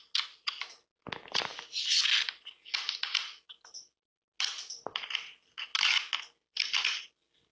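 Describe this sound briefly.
Plastic clicking and scraping as a plastic pry tool works the latches of an instrument cluster's plastic housing, snapping them over the circuit board to hold it in place. Irregular short clicks with brief scrapes between them.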